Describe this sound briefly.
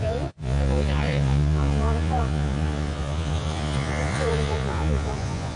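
Street-market ambience: voices chattering over a steady low rumble.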